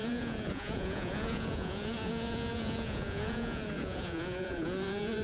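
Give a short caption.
50cc youth motocross bike engines racing, the pitch rising and falling again and again as the throttle is worked.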